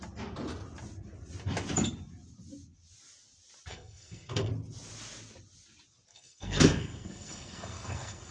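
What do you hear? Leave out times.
1961 ZREMB passenger lift setting off after a floor button is pressed: a few mechanical clunks.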